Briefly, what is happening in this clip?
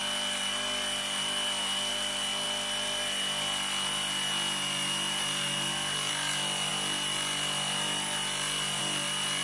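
Small benchtop metal lathe starting up and running steadily, its motor and drive giving a constant high whine over a low hum, while a high-speed-steel tool takes a turning pass along a metal bar.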